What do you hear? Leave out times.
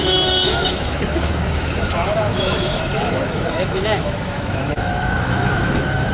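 Outdoor traffic ambience: a steady low rumble of vehicles under indistinct background voices.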